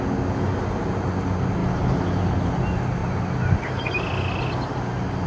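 Steady low outdoor rumble with a faint hum. A bird chirps briefly about four seconds in, just after a single soft knock.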